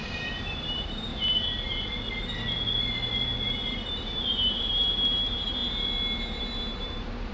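SEPTA Silverliner IV electric commuter train rolling slowly into the station with high-pitched wheel squeal in several overlapping tones as it brakes, over a steady low rumble. The squealing stops shortly before the end.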